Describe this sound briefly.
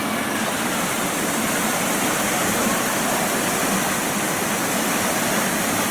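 Rushing water of a rocky mountain stream cascading over boulders: a steady, even rush.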